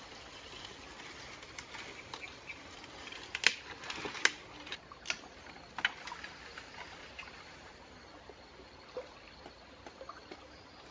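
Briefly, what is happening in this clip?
Twigs and branches cracking and leaves rustling as a man climbs through a tree: scattered sharp snaps.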